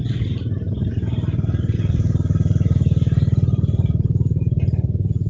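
An engine running with a fast, even low throb, growing louder toward the middle and fading again.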